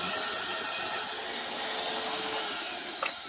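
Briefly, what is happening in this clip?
Diamondback tile saw's diamond blade cutting through a quartz stone ledger tile panel with a loud, steady grinding whine.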